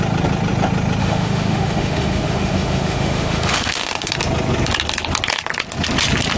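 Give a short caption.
Car engine idling with a steady low hum.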